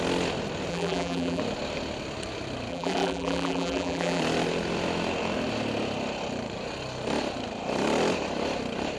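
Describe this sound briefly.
Husaberg FE570 single-cylinder four-stroke enduro engine heard on board, its revs rising and falling again and again as the throttle is worked, with a few brief thumps along the way.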